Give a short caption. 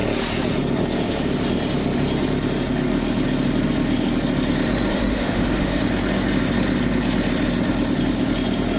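Two-stroke petrol brush-cutter engine running, driving a homemade hiller's chain-and-sprocket transmission and spiked metal wheels.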